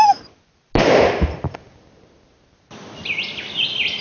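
A trapped wild dog gives a brief whimpering cry, then a single gunshot rings out about a second in: the controller shooting the animal caught in the foothold trap. After a short silence, birds chirp.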